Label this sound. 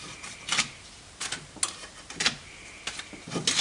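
hand tool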